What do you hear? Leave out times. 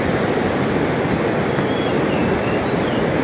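Steady rushing noise, even and unchanging, like wind or a fast river.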